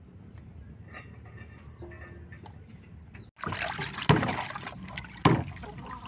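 A hand swishing and splashing leafy greens in a pot of water to wash them. The splashing starts about three and a half seconds in, with three sharper splashes. Before that it is fairly quiet, with faint repeated chirps.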